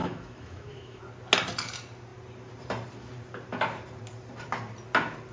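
Metal tools and engine parts clanking on a steel workbench: about six separate sharp knocks, the loudest about one and a half seconds in.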